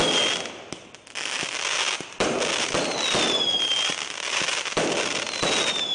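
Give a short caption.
A 100-shot 0.8-inch fireworks cake firing a rapid, continuous string of shots and bursts, starting suddenly.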